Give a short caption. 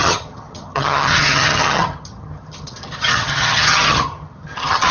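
Trowel scraping and spreading wet stucco for a ceiling patch's finish coat.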